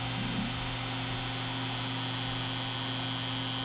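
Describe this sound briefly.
CNC router spindle running with a small end mill cutting into delrin.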